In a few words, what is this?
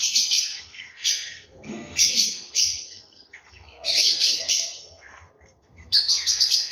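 bird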